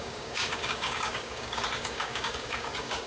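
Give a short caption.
Computer keyboard typing in short bursts of rapid keystrokes, over a steady low hum.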